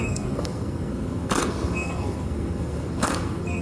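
Two camera shutter releases, about one and a half seconds in and again about a second and a half later, each followed shortly by a faint short high beep.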